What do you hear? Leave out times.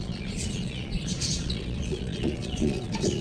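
Chickens clucking while foraging.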